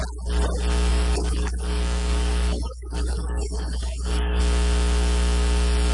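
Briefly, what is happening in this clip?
Loud, steady electrical mains hum with a buzz of many overtones.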